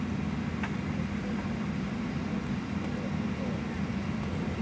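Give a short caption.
Steady cabin hum inside a Boeing 737-800 taxiing after landing, its CFM56-7B engines at idle.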